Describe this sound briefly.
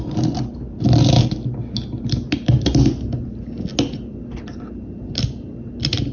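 Plastic Lego bricks clicking as they are pressed together and handled: a series of irregular sharp clicks.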